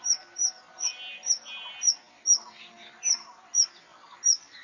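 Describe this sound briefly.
Three bird recordings in turn.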